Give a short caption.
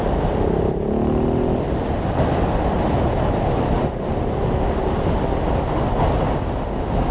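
Single-cylinder dual-sport motorcycle riding along under way, its engine running beneath a heavy rush of wind on the microphone. The revs climb briefly a couple of times and ease off now and then.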